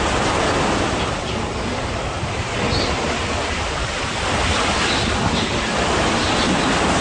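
Sea surf breaking and washing up a beach, a steady rush with a louder wave swelling near the end. Wind rumbles on the microphone.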